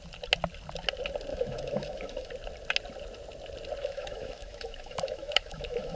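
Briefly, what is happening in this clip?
Underwater sound muffled through a camera's waterproof housing: an uneven wash of moving water that swells and eases, with many scattered sharp clicks.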